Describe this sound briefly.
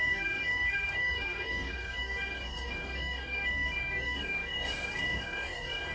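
Level crossing warning alarm sounding continuously, several high tones pulsing on and off.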